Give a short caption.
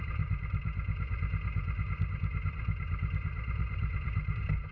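Sport motorcycle engine heard up close from a camera mounted on the bike.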